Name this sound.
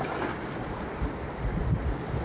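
ocean waves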